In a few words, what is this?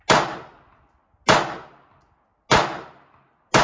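pistol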